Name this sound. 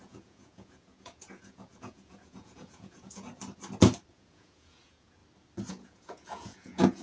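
knife cutting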